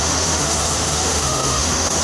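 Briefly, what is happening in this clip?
Husqvarna gas string trimmer engine running steadily at speed.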